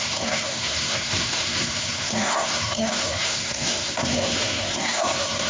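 Metal spatula repeatedly chopping and scraping chicken against a metal kadai, clinking on the pan about once a second, the pan ringing briefly after many strokes, over a steady sizzle of the chicken frying. The chicken is being broken into small crumbs as it cooks in its own released juices.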